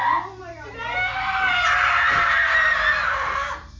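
A woman screaming: a short cry at the start, then about a second in a long high-pitched scream that sinks slightly in pitch and cuts off near the end.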